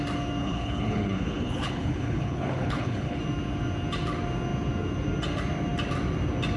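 Overhead bridge crane carrying a magnet lifting beam loaded with steel rebar: a steady mechanical rumble and hum with a faint whine, and sharp clanks at irregular intervals.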